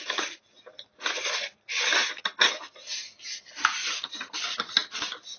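Outin Nano portable espresso maker being assembled by hand: its black basket section scrapes and clicks against the white body as it is twisted on. The sound is an irregular run of short scratchy rasps and clicks, with a sharper click near the end.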